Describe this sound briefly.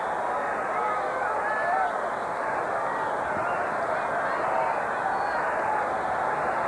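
Ballpark crowd chatter, a steady hubbub of many voices with scattered individual shouts and calls rising above it.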